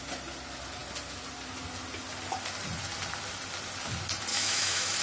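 Oily masala with a freshly added peanut-coconut paste sizzling softly in a pan over a gas flame, the sizzle growing much louder about three-quarters of the way in, with a light click just before.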